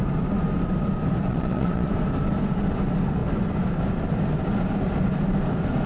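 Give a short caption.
Sports car engine and road noise heard from inside the cabin on a hard acceleration run.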